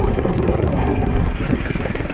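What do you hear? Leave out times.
ATV engine running as the quad bike is ridden across the sand.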